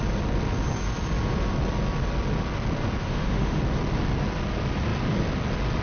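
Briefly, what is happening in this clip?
Loud, steady wind and tyre noise inside the cabin of a Tesla Model 3 Performance accelerating at full throttle, speed climbing past 120 mph.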